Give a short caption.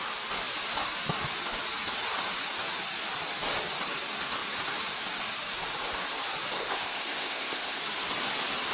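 Steady, even hissing of a spray on the car during washing, with no pauses and no motor tone.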